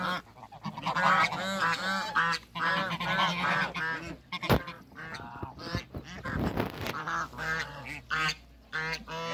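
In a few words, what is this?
goose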